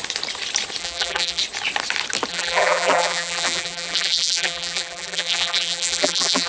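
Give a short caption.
Small finches (European goldfinches and a serin) bathing in a shallow basin.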